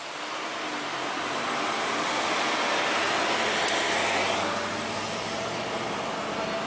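City road traffic: vehicle engine and tyre noise that swells to a peak about three and a half seconds in and then carries on steadily.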